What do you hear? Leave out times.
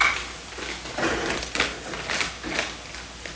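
Kitchen clatter of utensils, pots and containers being handled and set down.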